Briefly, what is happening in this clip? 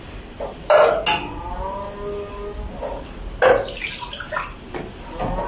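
A ladle scooping milk from a bowl and pouring it into small clay pots.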